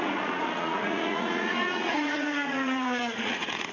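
Endurance-racing prototype car running at high revs on track. About two seconds in, a second engine note takes over and falls steadily in pitch as the car goes past, then fades near the end.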